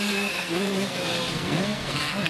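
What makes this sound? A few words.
dirt bike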